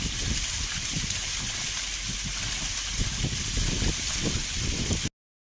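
Water from a pump-fed artificial rock waterfall splashing steadily down stone ledges, a constant hissing rush. It cuts off abruptly near the end.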